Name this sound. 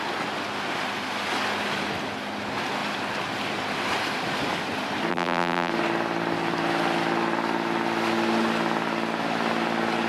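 boat engine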